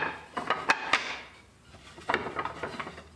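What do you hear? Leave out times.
Wooden hive top boards knocking and scraping against each other and the wooden hive box as they are lifted out and set down. The sound comes as several separate bursts of clatter.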